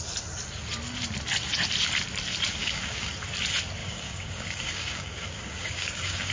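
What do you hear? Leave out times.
Short high chirps and ticks scattered over a steady insect hiss: scaly-breasted munias calling among rice stalks.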